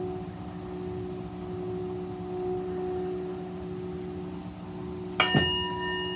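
A small handheld singing bowl ringing faintly, its low hum slowly fading, then struck once about five and a half seconds in, giving a brighter, higher ring that holds on. The strike marks the end of the closing relaxation.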